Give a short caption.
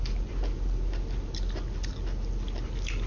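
Close-up chewing of cooked lobster tail meat, with small wet clicks and smacks of the mouth scattered through it. A low steady hum runs underneath.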